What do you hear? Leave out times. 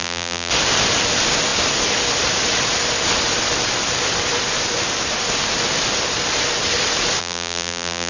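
Beef steaks sizzling in oil in a grill pan, a steady hiss.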